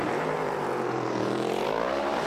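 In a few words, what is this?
race car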